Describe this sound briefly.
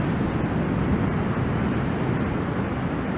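Steady rush of breaking surf and whitewater washing in, mixed with wind on the microphone.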